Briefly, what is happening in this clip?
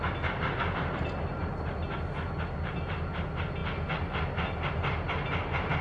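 Steam locomotive working, its exhaust chuffing in a steady, rapid beat over a low rumble.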